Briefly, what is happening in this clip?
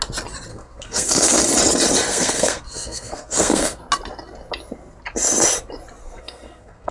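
Slurping noodles and spicy tteokbokki sauce from a ladle, in several noisy bursts.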